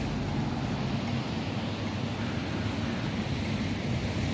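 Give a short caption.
Road traffic on a wet city street: a steady hiss of tyres on wet asphalt as vehicles, among them a double-decker bus, drive close past.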